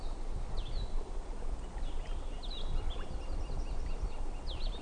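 Small birds chirping and calling, with a quick run of short high calls through the middle, over a steady low outdoor rumble.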